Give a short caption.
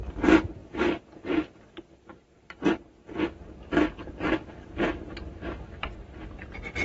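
Hard animal-shaped butter cookies handled on a ceramic plate.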